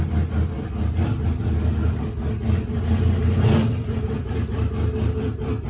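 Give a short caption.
Chevrolet Impala with a loud aftermarket exhaust.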